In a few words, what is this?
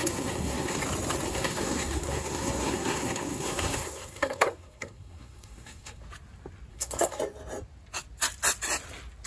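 gas stove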